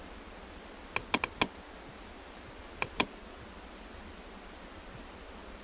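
Computer mouse button clicks, sharp and short: four quick clicks about a second in, a pair about three seconds in, and another pair near the end as the installer's Next button is clicked.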